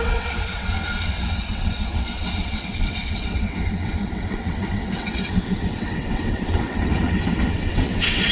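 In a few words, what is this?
diesel train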